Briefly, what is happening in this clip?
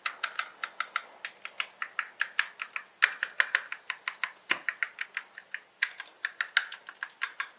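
Typing on an Epomaker TH96 gasket-mounted mechanical keyboard fitted with Comte semi-silent switches.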